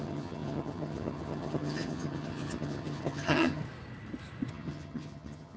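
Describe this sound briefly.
Hollow ambience of a largely empty stadium.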